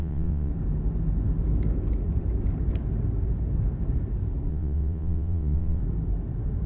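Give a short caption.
A car driving on a snow-packed, icy road, heard from inside the cabin: a steady low engine and tyre rumble.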